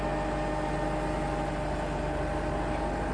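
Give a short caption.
An engine idling steadily, an even, unchanging drone.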